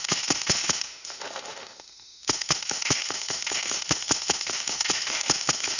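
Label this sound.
paintball gun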